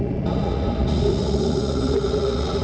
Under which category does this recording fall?
Sound effects > Other